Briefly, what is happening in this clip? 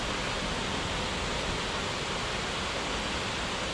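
Rushing, falling water, a steady dense hiss without a break.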